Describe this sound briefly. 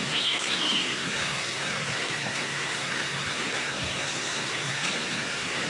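Small woodland stream running steadily over stones.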